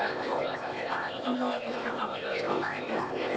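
Speech only: a woman talking into a handheld microphone, with the chatter of other people around her.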